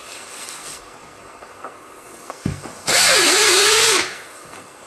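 Air drill spinning a rubber decal eraser wheel against the truck's painted side panel to strip off a decal, run in one burst of about a second about three seconds in: a loud hiss with a whine that dips and wavers.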